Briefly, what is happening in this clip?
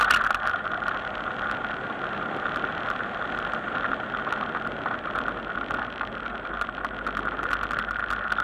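Steady wind and road noise on a camera mounted to a moving vehicle on a paved country road.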